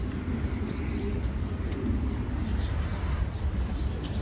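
Outdoor ambience: faint bird calls over a steady low rumble.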